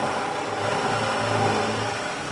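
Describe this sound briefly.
Handheld power drill boring into the wooden edge of a door through a clamped guide block, the motor running steadily under load with its pitch shifting as it cuts.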